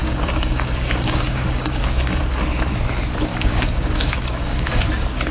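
Mountain bike rolling along a gravel trail: a steady low rumble of tyres and frame, with frequent small clicks and rattles.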